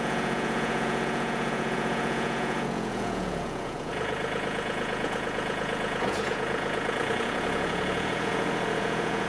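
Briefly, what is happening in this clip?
Yanmar CT226 crawler tractor's diesel engine running steadily with the PTO driving the rear rotary tiller.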